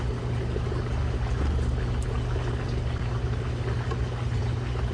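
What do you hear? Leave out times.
Steady low outdoor background rumble, with a few faint short taps of a black-capped chickadee pecking seed on a wooden feeder tray.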